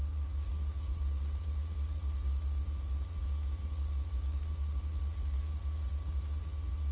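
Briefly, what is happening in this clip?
Loud, steady electrical mains hum on the recording.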